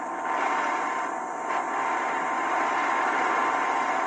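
A steady, rough hiss of noise from a television's speaker, with no speech.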